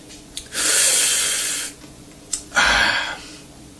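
A man breathing loudly twice while tasting beer: a long breath lasting about a second, then a shorter, sharper one near the end.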